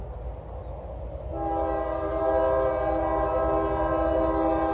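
Multi-chime air horn of an approaching GE ES40DC diesel locomotive, sounding one long blast that starts about one and a half seconds in. A low steady rumble runs underneath.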